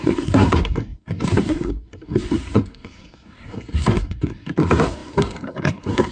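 Clear plastic storage drawers being pulled open and pushed shut, with plastic fidget toys rattling and shifting inside; a run of irregular scrapes and knocks.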